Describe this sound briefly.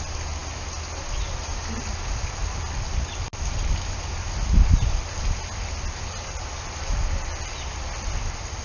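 Steady outdoor background noise over a low rumble.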